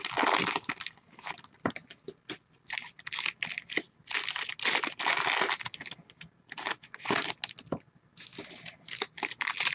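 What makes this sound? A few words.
card pack wrapper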